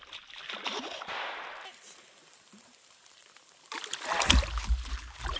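Paddle strokes and water splashing around an inflatable paddleboard. A near-silent stretch falls in the middle, and a louder low rumble with sharp splashes comes in near the end.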